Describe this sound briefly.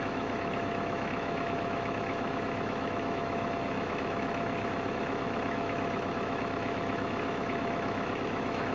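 Kubota L3940 tractor's diesel engine running at a steady, unchanging speed.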